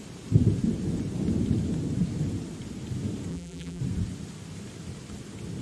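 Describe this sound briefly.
Steady rain with rolling thunder.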